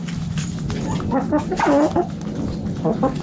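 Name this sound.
chicken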